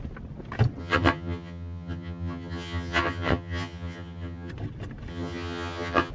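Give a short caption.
Several scattered sharp plastic clicks and small rattles as a wiring-harness connector's locking clip is lifted and the plug is worked off the back of a BMW E39 CD player.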